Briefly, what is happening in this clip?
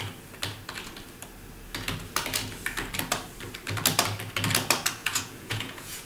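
Typing on a computer keyboard.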